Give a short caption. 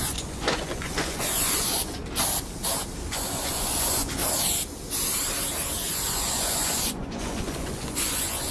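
Aerosol spray-paint can hissing as it sprays, in short bursts broken by quick pauses.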